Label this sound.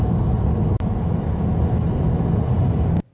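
car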